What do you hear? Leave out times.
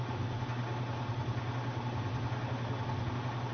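Old washing machine on its spin cycle, the motor and drum running with a steady, unbroken hum.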